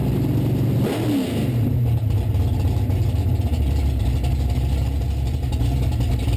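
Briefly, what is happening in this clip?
Big-tire drag car's engine heard from inside the cockpit, running with a heavy low rumble and rising and falling revs while staging.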